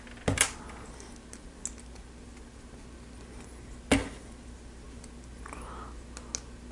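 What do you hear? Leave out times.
Lego Technic plastic parts clicking as pins are pressed into beams and pieces snapped together.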